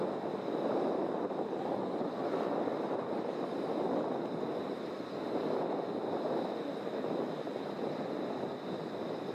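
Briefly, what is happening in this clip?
HU300 light-rail tram pulling away, its wheels and traction motors making a steady rumble.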